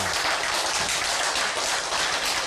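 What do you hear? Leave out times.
A room full of people clapping, many hands at once in a dense patter.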